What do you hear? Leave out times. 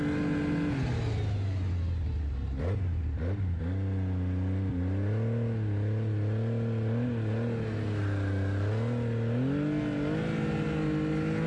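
Snowmobile engine heard from on board under way, its pitch rising and falling again and again as the throttle is opened and eased off.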